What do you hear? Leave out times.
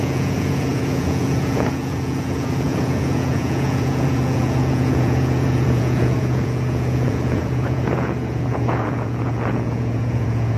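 Jet boat engine running with a steady low drone under heavy wind noise on the microphone.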